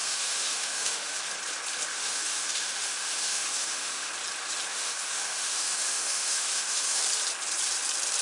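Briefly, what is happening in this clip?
Water from a pump-fed shower nozzle spraying onto the plastic hull of a small boat and splashing onto wet concrete: a steady hissing splatter, with a faint steady whine underneath.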